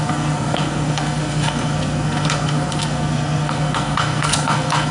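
Light clicks and taps from hands handling a plastic fuel pump assembly and its fittings: a few scattered, then a quick run of about eight near the end. A steady low hum sits underneath.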